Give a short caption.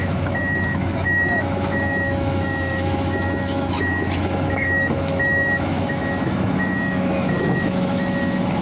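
Komatsu PC200 hydraulic excavator travelling on its steel tracks: the six-cylinder diesel engine runs steadily while the travel alarm beeps over and over in a high, even rhythm.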